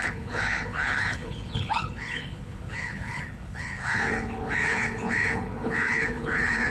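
Crows cawing over and over, many caws in quick succession, over a steady low hum that drops out for a moment midway.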